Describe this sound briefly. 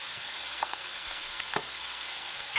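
Ground beef and freshly added diced tomatoes sizzling in a stainless steel skillet while a wooden spoon stirs them.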